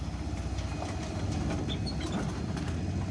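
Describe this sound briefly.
Faun Rotopress refuse lorry running steadily at the kerb, with the clatter and knocks of plastic wheelie bins being hooked onto the rear bin lifter, tipped and wheeled over the road.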